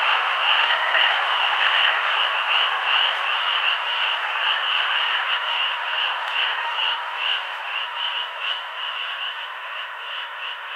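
A chorus of frogs calling: rapid, evenly repeated pulsing calls over a dense, even background of many more frogs, slowly fading out.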